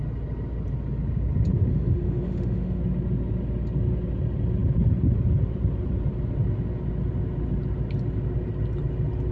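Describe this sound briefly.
Steady low rumble of a car's engine and road noise heard inside the cabin as the car moves slowly.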